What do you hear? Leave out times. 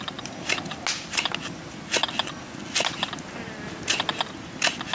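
Kitchen knife slicing shallots and garlic on a round wooden log chopping block: sharp taps of the blade on the wood, coming in quick irregular clusters of a few strokes with short pauses between.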